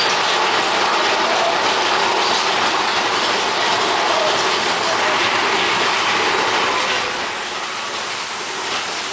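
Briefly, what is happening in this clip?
Mine-train roller coaster running along its track: a steady rattling clatter of wheels and cars.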